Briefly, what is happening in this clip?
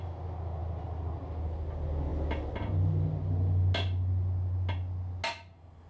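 Hard tool tapping on the glass neck of a CRT picture tube to break its vacuum: about eight sharp taps, a few close together.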